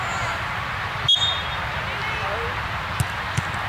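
A referee's whistle gives one short, shrill blast about a second in, signalling the penalty kick. Near the end come two short thumps as the ball is kicked and reaches the goalkeeper.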